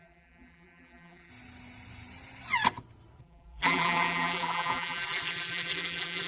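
Cordless drill running into the wooden bed frame in two bursts. The first, about three seconds long, grows steadily louder and ends in a sharp snap as the motor winds down. After a second's pause a second, louder and harsher run lasts nearly four seconds.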